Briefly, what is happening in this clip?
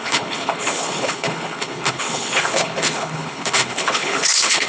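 Handling of painting tools.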